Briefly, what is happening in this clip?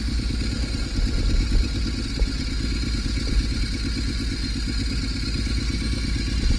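Motorcycle engine at speed on a racetrack, heard from an onboard camera with heavy wind buffeting on the microphone. The engine pitch rises and falls a couple of times with the throttle, and there are a few sharp knocks.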